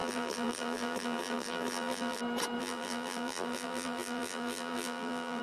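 Kitchen knife slicing a peeled carrot into rounds on a wooden cutting board: quick, even taps of the blade striking the board, about five a second.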